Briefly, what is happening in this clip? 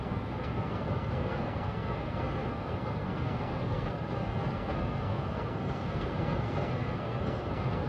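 MLW MX636 diesel-electric locomotive's turbocharged V16 engine running as it hauls a freight train, with wheels clattering on the rails. The sound grows steadily louder as the locomotive draws near.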